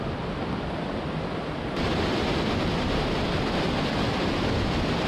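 Waterfall: a steady rush of falling water, jumping suddenly louder about one and a half seconds in.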